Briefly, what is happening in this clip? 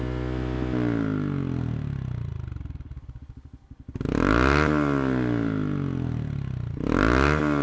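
Honda CT125's air-cooled single-cylinder engine breathing through a Yoshimura GP-Magnum (Type-Up) full exhaust system, revved while stationary.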